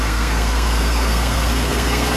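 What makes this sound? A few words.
bus engine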